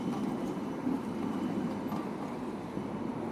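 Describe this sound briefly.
Helsinki trams on curving street track: a steady rumble of steel wheels on the rails.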